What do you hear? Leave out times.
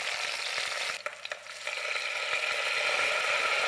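Food sizzling and frying in a hot pan.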